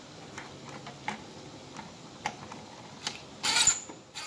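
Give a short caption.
Clicks, knocks and scraping of a plastic Simplex horn strobe being pulled from its mounting plate and handled.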